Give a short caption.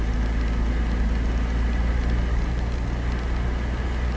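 Engine and road noise of a moving vehicle heard from inside its cab: a steady low hum with a few engine tones above it.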